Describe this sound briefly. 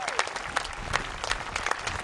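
Tennis crowd applauding a match win, a dense patter of many hands clapping.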